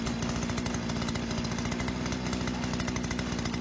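Sumo multi-purpose brush cutter's two-stroke engine running steadily with a fast, even buzz.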